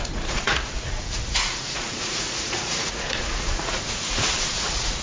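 Compressed straw rustling and crackling as a freshly cut bale is pulled apart and tossed by hand onto the floor.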